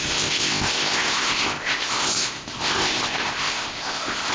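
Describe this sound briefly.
Close-miked rustling of a hairdresser's cloth cutting cape being draped and adjusted around the neck, in repeated soft swells of fabric noise with a few faint clicks.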